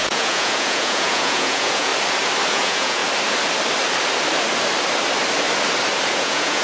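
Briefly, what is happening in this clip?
Waterfall in full flow after rain, pouring through a rock arch into a cave pool: a loud, steady rush of falling water.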